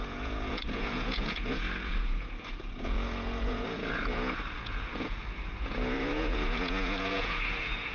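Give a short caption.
Two-stroke KTM XC-W dirt bike engine revving up and down repeatedly, blipping and pulling hard, with wind buffeting the helmet microphone and scattered knocks from the bike over rough ground.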